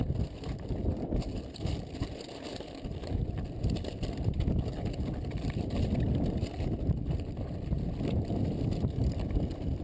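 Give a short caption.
Mountain bike ridden over loose volcanic rock and gravel, heard up close on the bike: a steady crunching of tyres on stones mixed with the rattle and knocks of the frame and parts over the rough ground.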